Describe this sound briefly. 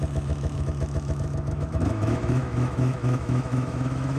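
Polaris 650 two-stroke snowmobile engine on its first run, idling steadily.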